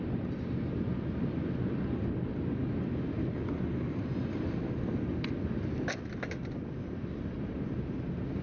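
Skateboard rolling on concrete with a steady low rumble, then a few sharp clacks of the board about five and a half to six and a half seconds in.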